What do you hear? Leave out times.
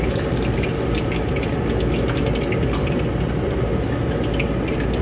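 Battered chicken pieces deep-frying in hot oil in a steel wok: a dense sizzle and crackle over a steady low roar from the commercial gas wok range.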